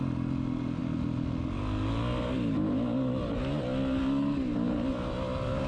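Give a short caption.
Yamaha dirt bike engine running under constantly changing throttle while being ridden, heard from on the bike, the pitch rising and falling with the revs.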